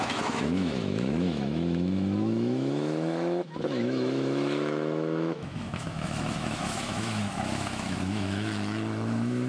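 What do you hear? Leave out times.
Mitsubishi Lancer Evo VIII rally car's turbocharged four-cylinder engine revving hard through the gears, its pitch climbing and dropping with each shift. Abrupt cuts between several passes.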